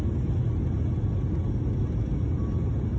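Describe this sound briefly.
Boeing 737 MAX 8's CFM LEAP-1B turbofan engines spooling up to takeoff thrust, heard inside the cabin.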